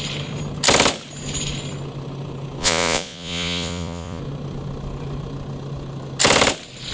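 Vehicle-mounted machine gun firing three short bursts of a few rounds each, about a second in, about three seconds in, and near the end, with a low steady hum between the bursts.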